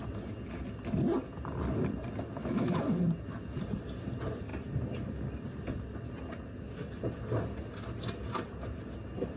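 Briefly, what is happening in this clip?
Handling sounds of packing a backpack and moving things on a desk and shelf: scattered knocks, clatters and rustles of books, a plastic bottle and a bag, over a steady low rumble.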